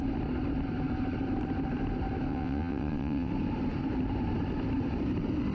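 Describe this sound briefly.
Race car engine at racing speed, heard from the in-car camera.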